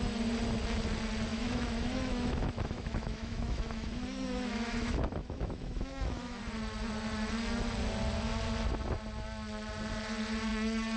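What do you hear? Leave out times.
DJI hexacopter's electric motors and propellers running in flight, heard from on board: a steady pitched whine with a low rumble underneath.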